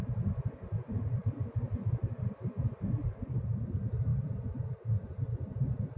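Low, unsteady rumble of a moving car heard from inside the cabin: road and engine noise that flickers constantly in loudness.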